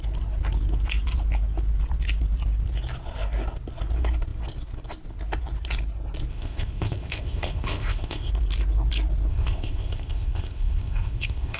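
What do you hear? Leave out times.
Close-miked eating of fried patin (pangasius catfish) with sambal and raw green chilies.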